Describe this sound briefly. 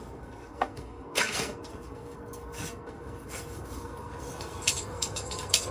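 Clicks and knocks of a metal folding camp table's adjustable legs being released and locked as the table is pressed down.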